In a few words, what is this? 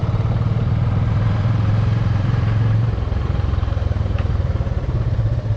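motorcycle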